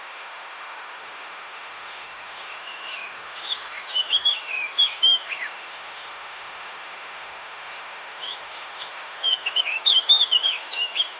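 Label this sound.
bird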